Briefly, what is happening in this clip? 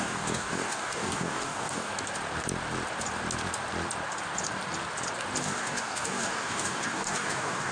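Steady rain with drops tapping irregularly on a clear plastic rain shield over a hummingbird feeder, a patter of sharp ticks.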